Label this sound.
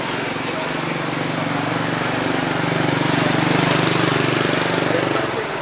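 vehicle engine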